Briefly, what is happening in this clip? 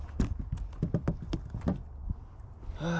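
A few short knocks and thumps on a boat deck.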